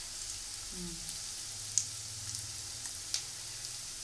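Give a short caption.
A steady high hiss with small crackles and ticks scattered through it, a sizzling sound.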